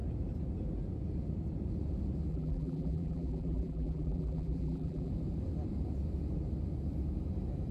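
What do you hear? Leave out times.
Steady low roar of an Airbus A320's engines and rushing airflow, heard inside the passenger cabin during the climb after takeoff.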